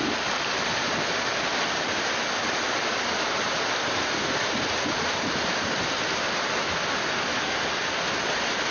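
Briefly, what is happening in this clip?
Rough surf breaking: a steady, unbroken rush of waves.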